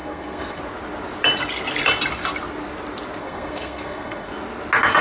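Small steel bowls and a spoon clinking against a ceramic mug and the countertop: two sharp clinks about a second and a half and one and a half seconds in, then a short clatter of several knocks about four and a half seconds in.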